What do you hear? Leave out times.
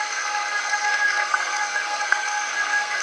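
Brass bowl bell ringing on after a strike, several steady pure tones held together and slowly fading, over a faint crackling hiss.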